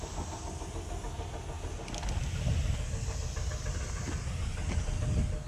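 Aerosol spray paint hissing steadily out of a can through a needle-tip skinny cap adapter, under a low rumble that grows louder in the middle.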